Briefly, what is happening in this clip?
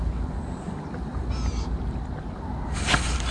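Spinning reel being worked against a hooked bass.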